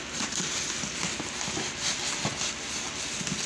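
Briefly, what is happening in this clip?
Bubble-wrap packaging being pulled and torn off a cardboard box.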